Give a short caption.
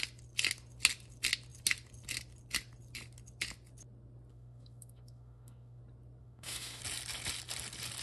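A hand in a disposable plastic glove mixing and kneading sliced raw beef in a stainless steel tray.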